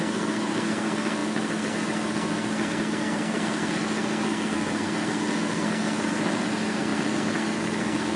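Front-loading washing machine running mid-cycle: a steady, unchanging mechanical hum.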